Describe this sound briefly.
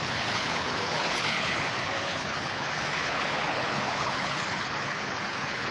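Steady noise of busy road traffic, swelling a few times as individual vehicles pass.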